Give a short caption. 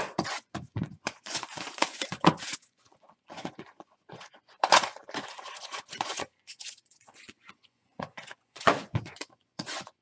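Plastic wrap and cardboard packaging being torn and crinkled while sealed boxes of baseball trading cards are unwrapped and opened. The sound comes in irregular bursts with short pauses, with a few sharp cracks among them.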